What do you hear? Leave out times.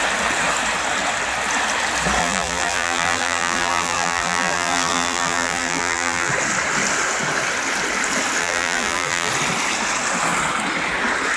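Water rushing steadily over a small stone weir and through a stone-walled channel in a stream.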